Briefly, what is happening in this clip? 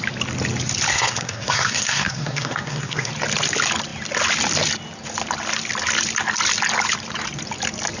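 Wet lumps of red dirt and cement squeezed and crumbled by hand in a plastic basin of muddy water: gritty crumbling with water dripping, trickling and sloshing.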